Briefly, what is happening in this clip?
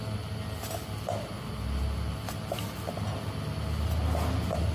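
Light, scattered taps and clicks of kitchen utensils, about a dozen at uneven intervals, over a steady low hum.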